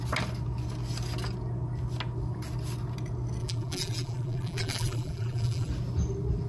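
Folded squares of black paper being handled and set down on a table: light rustles and a few sharp paper clicks, over a steady low hum.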